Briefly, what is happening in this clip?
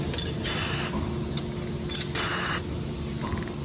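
Engine bearing shell production line running: a steady machine hum with steel bearing shells clinking as they feed along the conveyors and chutes.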